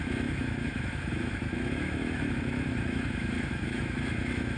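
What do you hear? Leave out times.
ATV engine running at low speed while it crawls through tall grass and mud.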